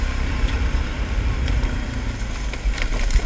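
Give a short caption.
ATV engine running as the quad rides along a trail, with a low rumble throughout.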